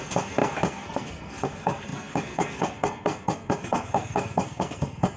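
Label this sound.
cleaver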